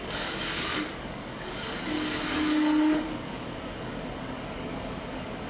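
Gouge cutting a glued-up cherry blank spinning on a wood lathe: two hissing cuts, the second longer and louder with a steady low tone under it. Then the tool is lifted off and only the running lathe is heard, with a faint high whine.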